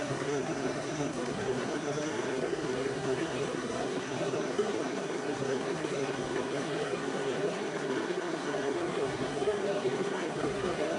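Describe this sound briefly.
Steady engine and airflow noise of a military training aircraft heard from inside its cockpit as it takes off and climbs out.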